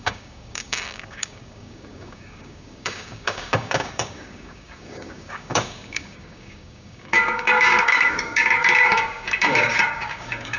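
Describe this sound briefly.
Metal bicycle hub parts and small tools clicking and clinking as the hub is put back together, with several longer stretches of metallic rattling and scraping as the axle and parts are worked into the wheel's hub.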